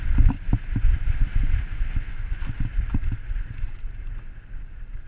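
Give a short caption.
Mountain bike riding fast over a rough dirt track, with wind buffeting the camera's microphone and a steady low rumble from tyres and frame.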